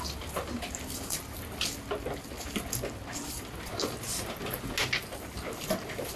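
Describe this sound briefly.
Small wet crackles and clicks of gloved hands peeling the skin off a whole smoked sturgeon.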